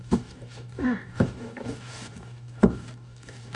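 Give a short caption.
A tarot deck of thin, bendy cards being handled and shuffled by hand.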